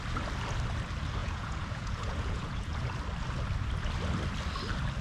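Shallow river flowing and rippling, a steady wash of water, with a low rumble of wind on the microphone.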